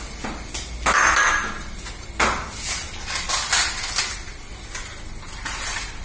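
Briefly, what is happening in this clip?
Plates clinking and knocking as food is served onto a plate in a wicker basket: a string of separate light clinks and taps.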